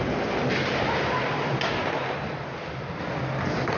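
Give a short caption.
Skateboard wheels rumbling steadily over a wooden bowl as the board carves around it, with a few sharp knocks from the board.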